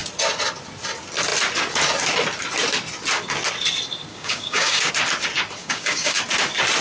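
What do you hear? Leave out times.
Kittens scuffling and wrestling on a sheet and cardboard scratcher: repeated short scratchy rustles and claw clicks.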